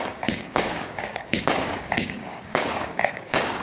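A consumer firework battery (cake) firing: about eight sharp bangs at uneven spacing, each trailing off in an echo.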